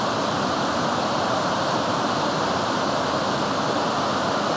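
Fukuroda Falls, a tall tiered waterfall, pouring: a steady, even rush of falling water.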